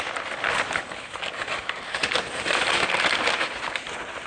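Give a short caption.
Grease-soaked butcher paper crinkling and rustling as it is unfolded by hand from around smoked beef short ribs.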